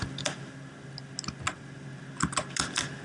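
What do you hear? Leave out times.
Computer keyboard keystrokes: a dozen or so short, sharp taps, single and in quick pairs or triplets, scattered with gaps between.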